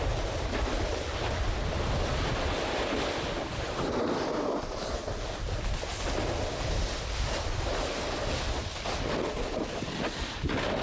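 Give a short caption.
Wind buffeting the microphone and the rush of a snowboard sliding and scraping over packed snow while riding downhill, a continuous hiss over a gusting low rumble.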